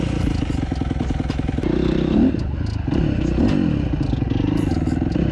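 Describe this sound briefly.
Dirt bike engine running as it is ridden slowly over a dirt track.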